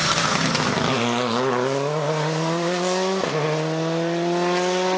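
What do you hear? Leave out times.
Rally cars passing one after another at full throttle, each engine revving hard up through the gears with quick upshifts, the pitch climbing and breaking again and again. Tyre noise rises from the road as they go by.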